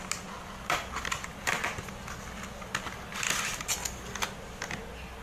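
A small package being handled and opened by hand: a scatter of sharp clicks and taps, the loudest about half a second in, with a brief rustle about halfway through.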